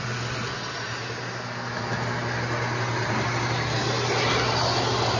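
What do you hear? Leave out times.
Small O-gauge model train units running on three-rail track: a steady whirring, rolling noise of wheels and small electric motors that swells and fades as they pass.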